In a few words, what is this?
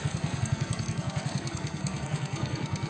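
motorcycle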